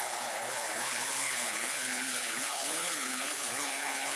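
Dirt bike engine held at high revs under load as it climbs a steep dirt hill, its pitch wavering up and down with the throttle.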